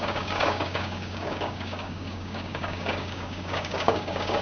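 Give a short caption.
Heavy diesel earthmoving machinery running with a deep low rumble and a few sharp knocks.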